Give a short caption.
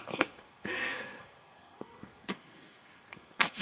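Newborn baby stirring awake from sleep, making short grunts and noisy breaths in irregular bursts as he stretches and squirms.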